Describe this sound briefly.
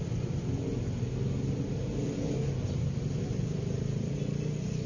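Motor vehicle traffic on the road bridge overhead.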